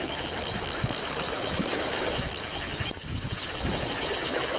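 Wind buffeting the microphone: a steady rushing noise, with one sharp click about three seconds in.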